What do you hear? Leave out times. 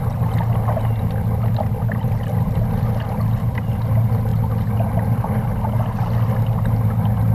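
Water lapping and gurgling against the hull of a plastic fishing kayak on choppy water, over a steady low hum.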